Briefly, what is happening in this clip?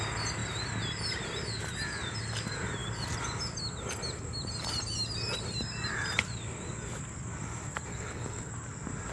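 Outdoor rural ambience.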